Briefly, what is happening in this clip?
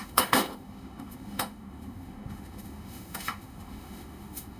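Sharp clinks and knocks of a ceramic plate and a stainless-steel milk pot as gulab jamun dough is kneaded by hand on the plate. About six separate clinks.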